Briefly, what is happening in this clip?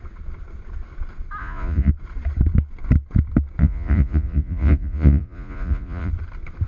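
Plastic sled sliding fast down a bumpy snow slope: wind rumbling on the sled-mounted microphone, and the sled scraping and knocking over ridges of packed snow.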